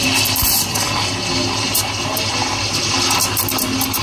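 La Marzocco espresso machine's steam wand steaming milk in a stainless steel pitcher: a steady hiss.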